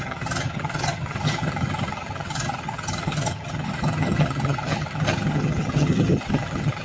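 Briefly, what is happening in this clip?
Mahindra 475 DI tractor's four-cylinder diesel engine running steadily while it pulls a Shaktiman rotavator tilling dry soil.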